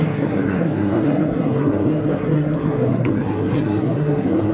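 Boat motor running with a steady, even hum.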